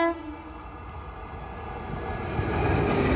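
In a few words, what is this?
train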